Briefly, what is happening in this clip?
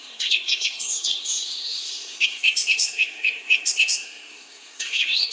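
Several songbirds singing at once, with quick overlapping chirps, trills and whistles.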